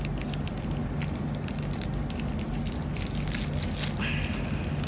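Thin plastic bag crinkling with faint scattered ticks as fingers pick at a tight knot, over a steady low hum.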